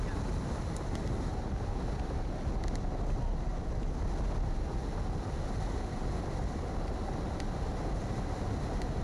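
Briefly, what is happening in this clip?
Strong wind rushing over the microphone of a wing-mounted camera on a hang glider in flight.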